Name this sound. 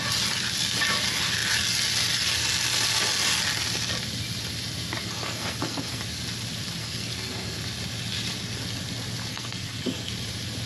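frying food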